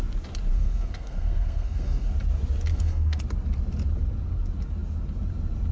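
Steady low road and engine rumble inside a moving Toyota car's cabin on a wet road, with a few scattered light ticks.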